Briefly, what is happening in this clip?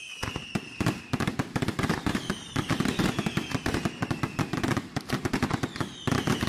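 Aerial fireworks display: a rapid string of sharp bangs.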